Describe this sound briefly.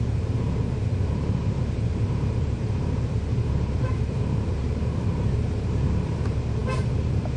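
Cummins ISL9 diesel engine of a NABI 40-SFW transit bus running underway, heard from on board.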